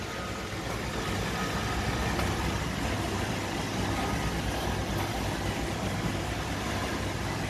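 iRobot Roomba 780 robot vacuum running steadily, its motor whirring as it drives back to seek its charging dock.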